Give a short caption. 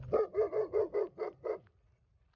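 A large white dog barking in two quick runs of about seven short barks each, with a brief pause between them.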